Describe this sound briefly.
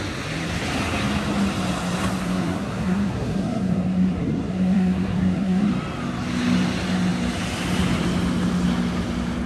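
Motorboat engine droning steadily offshore, with a low, even hum that shifts slightly in pitch, over small waves breaking on the beach.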